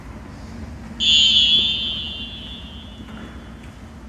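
A referee's whistle blown once about a second in, a short high blast that trails off over a couple of seconds. In volleyball this is the signal for the server to serve.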